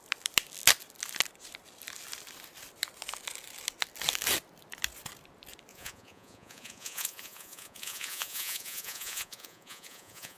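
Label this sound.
gauze wrapper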